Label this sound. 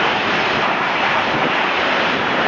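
jet aircraft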